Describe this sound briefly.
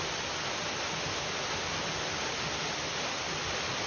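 Small waterfall pouring off a rock ledge and splashing into the lake: a steady rushing hiss.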